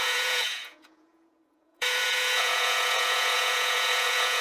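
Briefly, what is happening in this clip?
Metal clicks and knocks as a part is set up.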